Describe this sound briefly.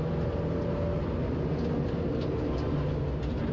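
Rally car's engine running at a fairly steady pitch under way on a gravel road, heard from inside the cabin, over a rumble of tyres on dirt with scattered clicks and knocks.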